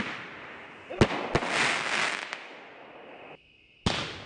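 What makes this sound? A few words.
firework cake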